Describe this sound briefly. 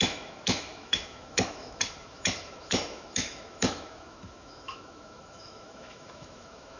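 Axe blade chopping into a wooden stick to carve a point on it.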